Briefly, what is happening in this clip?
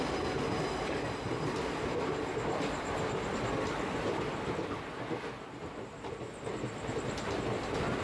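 Express passenger train running, heard from an open coach door: steady rumble of wheels on track with scattered clicks of wheels over rail joints, passing close alongside another train's coaches.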